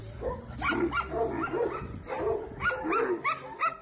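Repeated short animal calls, about three or four a second, after a loud noisy burst at the start.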